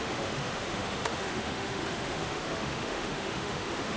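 Steady, loud hiss of heavy rain, heard all through. A single sharp click sounds about a second in.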